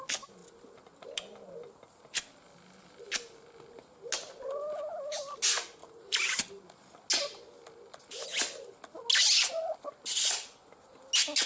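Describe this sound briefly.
Hens pecking at close range.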